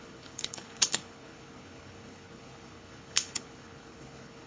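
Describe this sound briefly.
Small sharp plastic clicks as a lip-tint tube is opened and handled.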